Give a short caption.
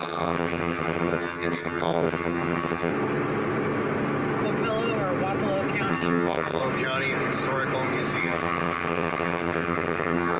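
Steady drone of a car's engine and road noise heard from inside the cabin while driving. A person's voice comes and goes over it without clear words.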